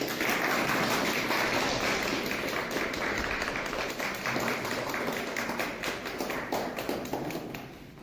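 A small group clapping, starting suddenly and thinning out near the end.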